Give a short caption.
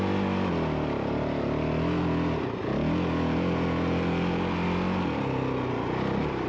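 Honda CRF450L's single-cylinder four-stroke engine running under way on a dirt track, loud and close, its pitch rising and falling over and over as the rider works the throttle.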